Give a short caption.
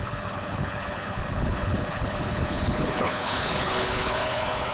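Small two-stroke moped engines running steadily at cruising speed, heard from on board the filming moped, with wind rushing over the microphone.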